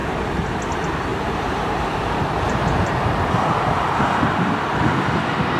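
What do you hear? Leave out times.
Jet engine noise from an Airbus A350-941's Rolls-Royce Trent XWB turbofans during its take-off roll.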